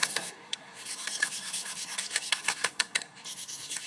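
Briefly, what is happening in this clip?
Hand filing.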